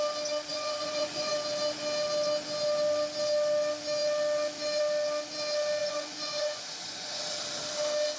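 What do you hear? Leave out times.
CNC router spindle whining steadily while its bit routes grooves into a wooden panel, with the hiss of wood being cut.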